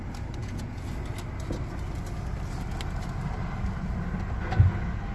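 Car's engine running at low speed, a steady low rumble heard from inside the cabin, with a single thump about five seconds in.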